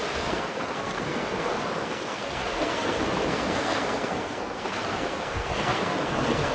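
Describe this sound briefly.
Small waves breaking and washing up onto a sandy shore.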